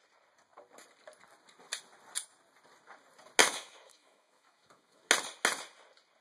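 A string of gunshots: three fainter cracks in the first two and a half seconds, then four loud, sharp shots, two of them in quick succession.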